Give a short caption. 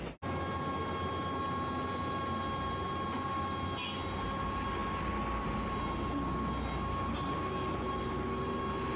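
Excavator running under load, a steady high whine held over engine noise as its bucket holds up a leaning dump truck.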